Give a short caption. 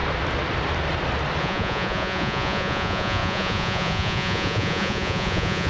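Steady rain hiss.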